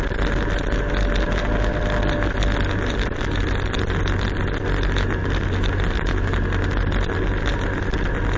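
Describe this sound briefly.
Snowmobile engine running steadily at trail speed, loud and close, a continuous drone with a heavy low rumble whose pitch drifts slightly now and then.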